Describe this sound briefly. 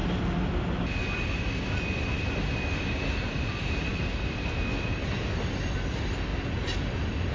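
A boat's motor running under way, a steady engine drone mixed with rushing wind and water noise.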